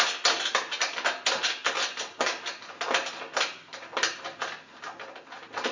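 Quick, irregular metallic clicks and rattles, several a second, from a corrugated metal hurricane shutter panel and its wing nuts as the wing nuts are worked off the mounting studs by hand.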